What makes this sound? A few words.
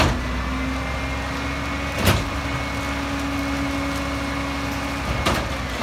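garbage truck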